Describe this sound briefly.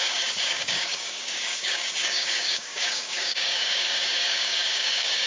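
Handheld vacuum cleaner running, a steady airy suction hiss, as its nozzle pulls dust out of the bristles of a vacuum floor-head brush.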